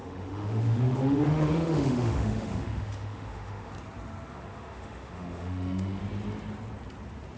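A car drives past close by on the street, its engine pitch rising as it approaches and dropping as it passes about one and a half seconds in. A second vehicle passes more softly about five and a half seconds in.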